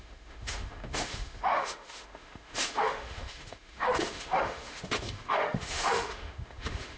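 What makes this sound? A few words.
dog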